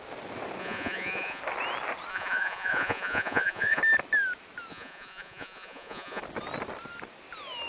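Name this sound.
variometer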